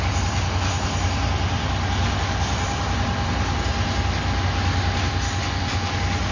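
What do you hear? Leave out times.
HŽ series 2044 diesel locomotive hauling a full freight train of hopper wagons, its engine running with a steady low drone under load, while the wagons' wheels clatter over the rails.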